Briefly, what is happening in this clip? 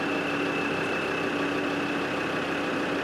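A steady hum.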